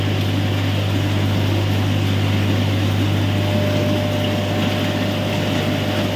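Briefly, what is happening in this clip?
Steady low hum under an even wash of noise from an aquarium room's running filtration pumps and air conditioning.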